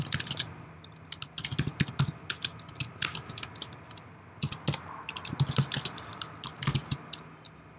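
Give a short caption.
Typing on a computer keyboard.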